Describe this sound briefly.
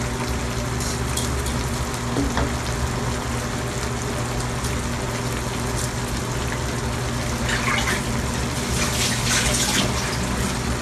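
Water spinach simmering in its cooking liquid in an aluminium wok: a steady bubbling sizzle over a low hum.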